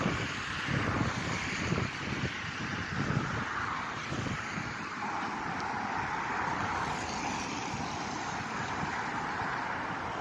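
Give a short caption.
Steady rushing noise of the swollen, fast-flowing river in flood.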